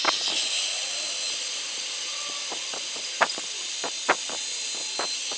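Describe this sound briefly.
Drill spinning a brazed-diamond tile bit as it grinds into hard polished porcelain tile.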